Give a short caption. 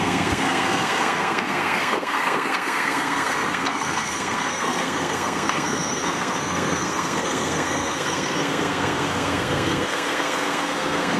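Large Hitachi hydraulic excavators' diesel engines working under load while digging and loading soil, a steady heavy mechanical din with thin high squeals coming and going.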